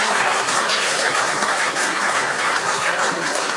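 A group of people applauding, a steady run of clapping.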